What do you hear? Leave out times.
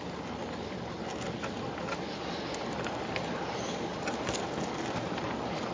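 Wheels of a 5-inch gauge miniature train's wagons rolling on steel rails: a steady rumble with scattered sharp clicks, growing slightly louder as the train moves off.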